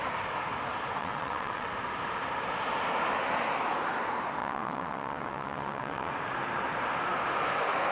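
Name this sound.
vehicle interior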